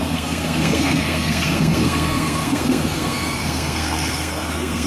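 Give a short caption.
Caterpillar 120K2 motor grader's diesel engine running steadily under load as it grades the road shoulder, fading as the machine moves away.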